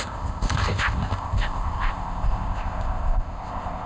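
Staffordshire bull terrier making a few short, sharp noises close by, clustered about a second in, over a steady low rumble.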